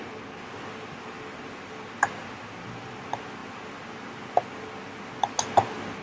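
About six faint, irregular clicks of a computer pointer being clicked, over near-silent room tone. Three of them come close together near the end.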